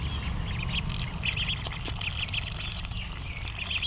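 A flock of ducklings peeping: many short high calls overlapping, several a second, over a steady low rumble.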